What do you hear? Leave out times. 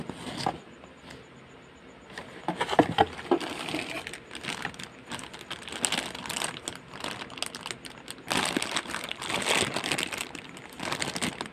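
Clear plastic packaging bags crinkling and rustling as they are handled, in repeated stretches with short pauses, with a couple of sharp taps.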